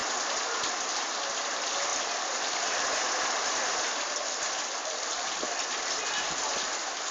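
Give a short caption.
Heavy rain falling steadily: a loud, even hiss dotted with many small sharp drop taps.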